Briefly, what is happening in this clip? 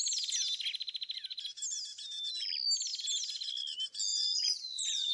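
Layered bird-lure recording of small songbirds, remetuk laut (golden-bellied gerygone), pleci (white-eye) and red-headed prenjak, singing over one another: quick runs of high, falling whistled notes and sharp chirps.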